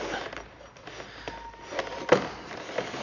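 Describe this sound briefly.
Handling sounds as the solar collector's black absorber pipe is worked into the notches of its clear plastic frame and the unit is turned on the table: low rubbing and scraping.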